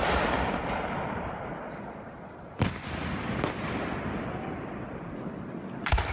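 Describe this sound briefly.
Aerial firework shells bursting overhead.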